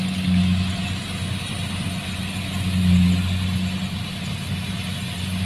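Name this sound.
combine harvester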